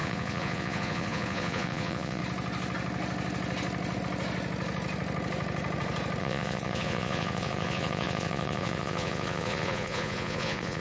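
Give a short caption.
Small engine driving a chipper that crushes biochar into small pieces: a steady engine drone at constant speed, with the crackle and rattle of charcoal lumps being broken up in the machine.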